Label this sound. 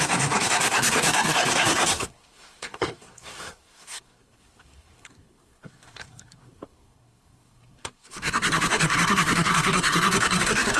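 hand saw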